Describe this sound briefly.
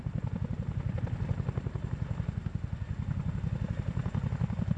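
Boeing CH-47F Chinook's tandem rotors and twin T55 turboshaft engines at high power as the helicopter lifts off into a low hover: a steady, deep, rapid rotor chop.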